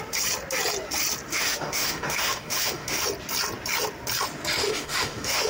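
Hand-milking a cow: jets of milk squirting into a small steel pot in an even rhythm of short hissing strokes, about three a second.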